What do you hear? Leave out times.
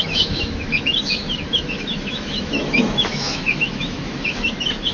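A flock of small caged birds chattering in a dense, continuous run of short high chirps, with hens clucking.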